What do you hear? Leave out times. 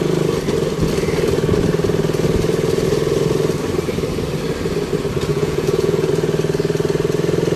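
Motorcycle engine running steadily while riding at low speed, its level dipping briefly a couple of times.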